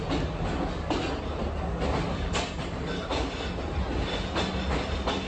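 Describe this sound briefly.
Diesel passenger train rolling out of a station, heard from on board: wheels clicking over rail joints and points over a steady low engine drone.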